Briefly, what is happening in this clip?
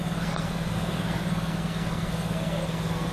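Steady low hum with a few sharp, isolated clicks.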